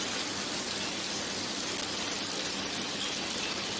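Floured sea bass fillet frying in butter in a pan, a steady even sizzle.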